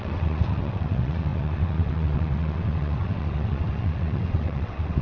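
Steady low rumble of a restaurant's ceiling-cassette air conditioners and ceiling fans, with a faint thin high whine coming in about halfway through.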